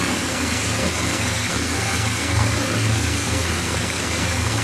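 Bath tap running steadily into a filling bathtub, the water pouring into foaming bubble bath with an even rushing hiss over a steady low rumble.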